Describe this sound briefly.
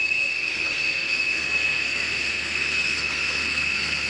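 Rockwell B-1B Lancer's four General Electric F101 turbofan engines whining steadily as the bomber taxis on the ground: a high, piercing whine over a low rumble.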